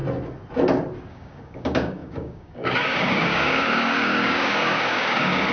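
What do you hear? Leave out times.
Handheld electric sheet-metal shear cutting through the steel floor pan of a 1985 Chevy K10 pickup.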